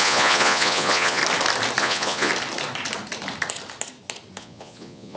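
Audience and panelists applauding, the applause dying away over about four seconds into a few scattered claps.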